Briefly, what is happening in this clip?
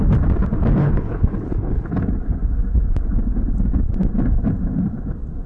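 Thunder rumbling long and loud from a nearby storm, heard from inside a parked car, with a few sharp ticks over it.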